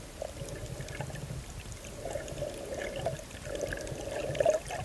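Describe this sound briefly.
Underwater recording.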